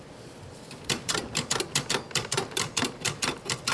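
Cream-filling machine clicking rapidly, about six or seven sharp clicks a second, as it pumps whipped cream through its nozzle into a bun; the clicking starts about a second in.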